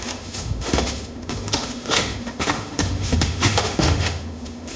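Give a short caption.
Cardboard box handled by hand: the inner box is slid out of its printed sleeve and its flaps opened, giving irregular scrapes, taps and rustles.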